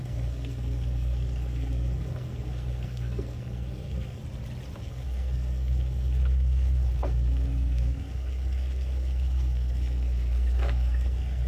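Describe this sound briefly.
A stream flowing and trickling steadily, with a few scattered knocks on bamboo.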